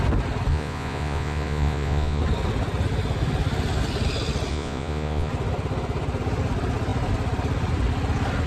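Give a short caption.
Motorcycle engine running under way, with wind and road noise.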